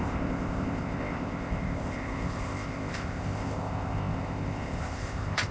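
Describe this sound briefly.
Deutz-Fahr 8280 TTV tractor's six-cylinder engine and CVT driveline running steadily, heard from inside the cab as the tractor moves and shuttles direction without stopping.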